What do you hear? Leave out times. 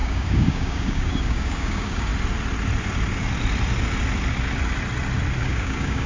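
City street traffic: a steady low rumble of road vehicles running and passing.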